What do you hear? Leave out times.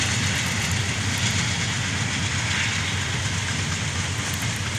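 CSX freight train passing.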